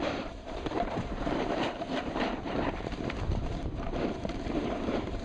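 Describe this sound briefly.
Wind buffeting the camera's microphone: a steady low rumble and rush with irregular gusts, over a faint steady hum.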